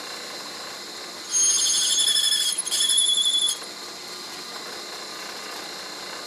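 Delta drill press switched on and running steadily, with a high warbling squeal twice, about a second and a half to nearly four seconds in.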